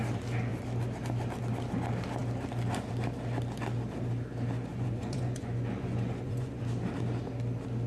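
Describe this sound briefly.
Utility knife blade scratching and cutting through a hardened paper clay shell, with scattered small scrapes and clicks. A steady low hum runs underneath.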